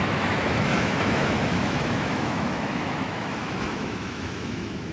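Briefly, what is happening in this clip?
Sea surf breaking and washing up a sandy beach.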